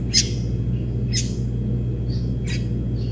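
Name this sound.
birds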